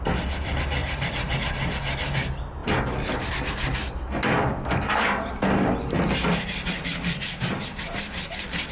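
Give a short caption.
Wire brush scrubbing a rusty cast iron barbecue burner in a bath of molasses-and-water rust remover: irregular rasping strokes, with a few sharper knocks, as the rust loosened by the soak is brushed off.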